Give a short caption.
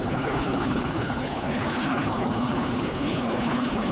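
Boeing 777 airliner's jet engines running with a steady, even rushing noise.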